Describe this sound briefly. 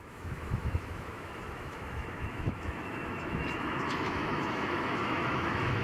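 Airbus A380 on final approach, its four jet engines making a steady rushing noise that grows louder as the airliner nears, with a thin high whine on top.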